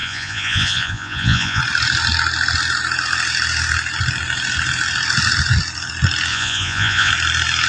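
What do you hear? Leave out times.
Fiat 480 tractor's three-cylinder diesel engine running steadily under load as it works a tilled field, growing louder as the tractor draws closer.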